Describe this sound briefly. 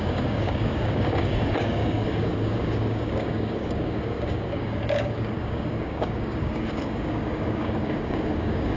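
Roadside traffic.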